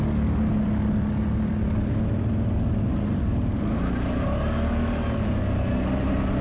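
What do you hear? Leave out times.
CFmoto X8 ATV's V-twin engine running under way over rough ground, loud and continuous.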